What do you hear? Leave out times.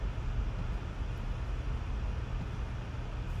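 Steady background noise, a low rumble with a hiss above it.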